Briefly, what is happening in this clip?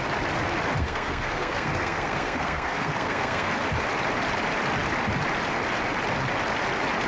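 Large audience applauding steadily in one long, unbroken ovation.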